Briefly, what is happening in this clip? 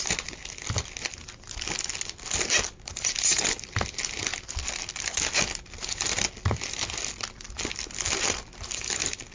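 Wrappers of 2015 Topps Valor Football trading-card packs crinkling and tearing as the packs are opened, an irregular run of crackles.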